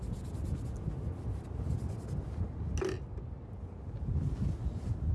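Wind buffeting the microphone in a low, steady rumble, with one short sharp sound about two and a half seconds in.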